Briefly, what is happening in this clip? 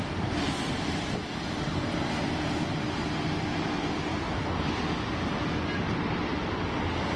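Steady road traffic on a wide city avenue: cars passing, with a constant engine hum underneath.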